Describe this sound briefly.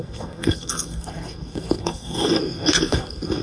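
Close-miked chewing and crunching of freezer and humidifier frost: crisp crunches coming in bursts.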